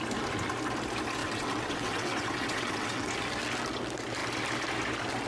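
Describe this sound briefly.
Water pouring in a steady trickle from a plastic fish-shipping bag through a mesh aquarium net into a plastic bucket.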